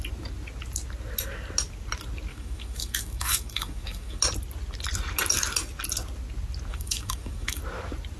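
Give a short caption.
A person chewing instant noodles, faint and close-miked: soft, wet mouth clicks and smacks scattered throughout, with a few louder smacks along the way.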